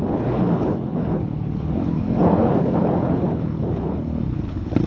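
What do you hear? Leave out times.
Motocross dirt bike engine heard close up from an onboard camera while racing.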